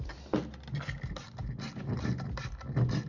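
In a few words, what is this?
nuts and bolts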